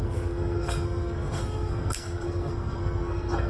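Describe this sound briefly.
Close-miked chewing and wet mouth sounds of someone eating chicken and beef satay and rice cakes, with sharp little clicks scattered throughout. A steady low hum runs underneath.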